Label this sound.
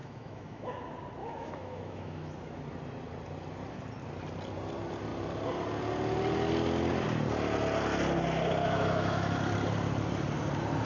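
vehicle engine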